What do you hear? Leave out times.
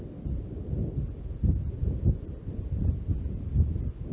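Gusty storm wind buffeting the microphone: an irregular low rumble with uneven thumps.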